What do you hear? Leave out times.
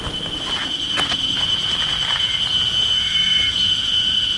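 Steady high-pitched insect drone, one unbroken tone.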